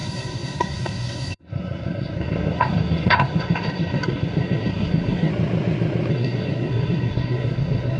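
Diesel locomotive engine running with a steady low throb, with a couple of sharp clicks about three seconds in.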